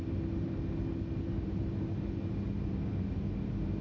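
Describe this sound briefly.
Steady interior noise of a Boeing 757 in flight: an unchanging drone of engines and airflow with a low hum.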